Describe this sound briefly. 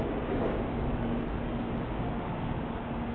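A Shinkansen 300 series train departing and running past a station platform as it picks up speed: a loud, steady rumble of wheels on rails with the whine of its traction motors.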